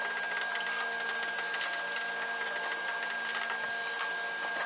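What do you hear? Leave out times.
Steady hum and hiss with a few faint, light taps and scratches of chalk writing on a blackboard.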